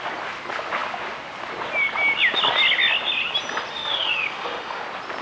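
A songbird sings a few quick chirping, warbling phrases from about one and a half seconds in to about four and a half seconds in, over soft irregular splashing and lapping of lake water.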